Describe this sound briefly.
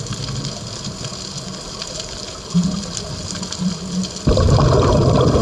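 Scuba diver breathing through a regulator underwater.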